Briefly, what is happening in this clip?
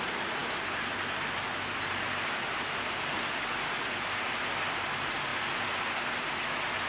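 HO-scale model freight train rolling past: a steady rushing noise of its metal wheels running on the rails as a line of covered hopper cars goes by.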